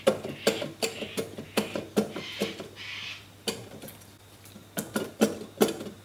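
Crankcase half of a Mercury 2.5 litre two-stroke V6 powerhead being rocked and lifted by hand as it breaks free from the block: a series of irregular sharp metal knocks and clacks, a few a second, with a short lull about halfway.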